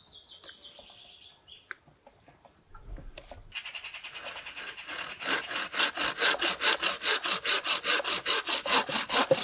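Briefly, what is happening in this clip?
Scattered snips and cracks of a bonsai cutter biting chunks out of a ficus trunk.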